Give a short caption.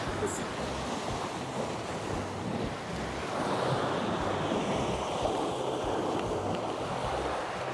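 Sea surf washing against a rocky shore, with wind on the microphone.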